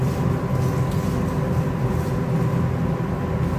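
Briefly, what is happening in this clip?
A steady mechanical motor hum with several fixed tones, like a kitchen fan.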